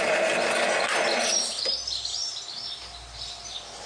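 Sieg SC3 mini lathe running with a parting tool at a cast-iron cylinder cover, a steady motor hum with a sharp click about a second in; the lathe then stops and winds down to quiet by about two seconds in.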